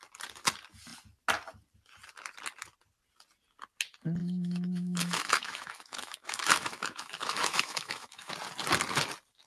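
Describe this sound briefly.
A shipping bag being torn open and its packaging crinkled by hand, in uneven bursts of crackling and rustling.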